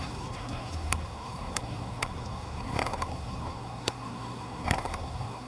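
Sharp clicks at irregular intervals, some in quick clusters of two or three, over a steady low hum with faint steady high tones.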